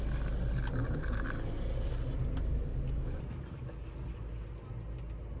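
Steady low rumble of a boat's engine mixed with wind on the microphone; it drops in level about three and a half seconds in.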